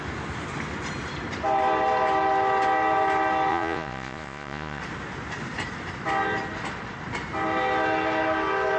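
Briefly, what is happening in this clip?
Passing CSX diesel freight train rumbling over the crossing with its wheels clattering.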